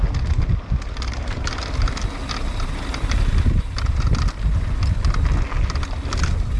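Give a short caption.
Mountain bike being ridden along a trail: wind buffeting the microphone, with the tyres on the ground and the bike rattling in quick clicks and knocks.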